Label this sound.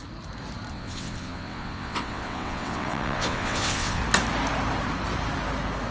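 tongs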